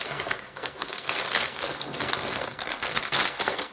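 A white plastic poly mailer bag crinkling and rustling loudly and continuously as hands pull it open.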